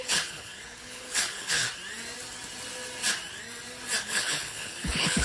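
Makita 18V split-motor cordless brush cutter with a tip-saw blade running, a steady motor whine that dips and comes back up in pitch several times, with sharp clicks now and then.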